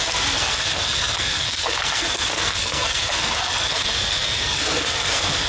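Water splashing and dripping as macaques clamber out of a pool onto wet stone steps, in short irregular bursts over a steady background hiss.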